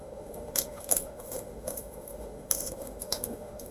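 Crisp, pale leafy-vegetable leaves torn apart by hand, giving about half a dozen short, sharp crackles and snaps, loudest just after one second and near three seconds in.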